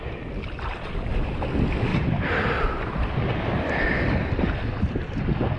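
Wind buffeting the microphone with a steady low rumble, over small waves washing in the shallows at the water's edge, with a brighter swish of water about halfway through.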